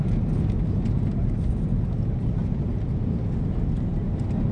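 Steady low rumble of engine and airflow noise heard inside the cabin of an Airbus A330-300 on final approach, with flaps extended.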